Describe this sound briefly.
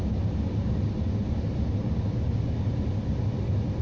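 Steady low rumble of a Trenitalia regional passenger train running along the line, heard from inside the carriage.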